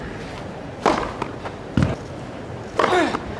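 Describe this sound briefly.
Tennis serves on a grass court.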